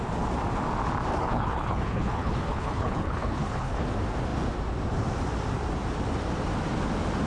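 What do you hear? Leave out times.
Steady road and wind noise from a car driving along, a constant low rumble with wind buffeting the microphone.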